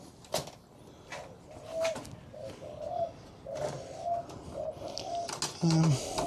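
A bird cooing, a run of short low notes repeated from about one and a half seconds in, over sharp knocks and clanks from hand dismantling of a scrap display monitor, the loudest near the end.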